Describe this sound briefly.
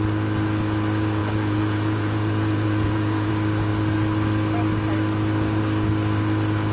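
Boat engine running steadily at one speed, a constant low hum that does not change in pitch.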